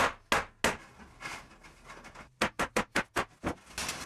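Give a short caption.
Sharp clicks of a staple gun fastening galvanized wire mesh to a wooden frame, and tin snips snipping through the mesh in quick runs of clicks, with a couple of longer scraping stretches as the mesh is handled.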